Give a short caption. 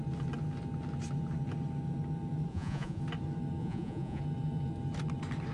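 Steady drone of an airliner cabin, with a few faint clicks and rustles over it.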